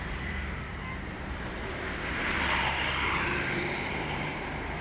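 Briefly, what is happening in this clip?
MAN tractor-trailer's diesel engine pulling away and driving past close by.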